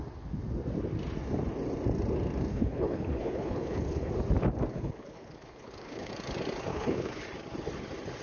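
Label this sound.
wind noise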